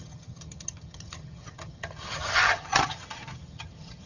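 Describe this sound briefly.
Scattered light clicks and taps of a printed circuit board being handled and set down on a work mat.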